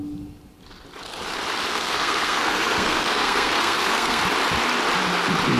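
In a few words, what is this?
applause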